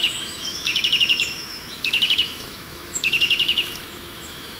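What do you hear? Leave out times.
Songbirds singing.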